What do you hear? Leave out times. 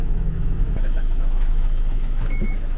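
Engine and road rumble inside a moving bus, the engine note stepping up and down a few times.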